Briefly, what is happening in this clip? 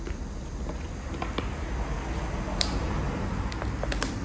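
Light handling sounds as hands work with a carbon-fibre drone arm and a sticker sheet: faint rustling and a few sharp clicks.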